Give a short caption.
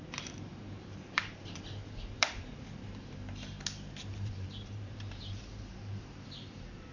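Side-mirror glass being pried off its plastic backing by hand: scattered, irregular sharp plastic clicks and ticks as the edge is worked loose.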